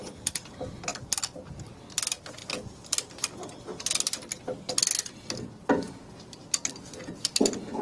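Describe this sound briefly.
Aerosol brake cleaner sprayed onto a truck's rear brake caliper bracket and rotor, in several hissing bursts.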